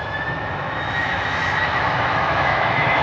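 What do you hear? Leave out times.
Boeing 717's two rear-mounted Rolls-Royce BR715 turbofans spooling up to takeoff thrust.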